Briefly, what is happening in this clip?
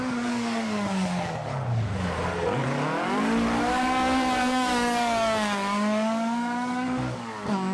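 A rally car's engine being driven hard.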